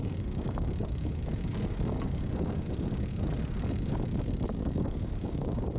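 Wind buffeting the microphone on a boat in a choppy sea: a steady, heavy rumble.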